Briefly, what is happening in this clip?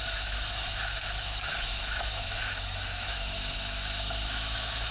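BMW R1200GS motorcycle riding along a gravel forest track: its boxer twin engine running steadily under the constant rush of wind and tyre noise, with a couple of brief knocks along the way.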